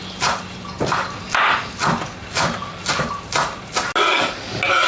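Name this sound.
knife chopping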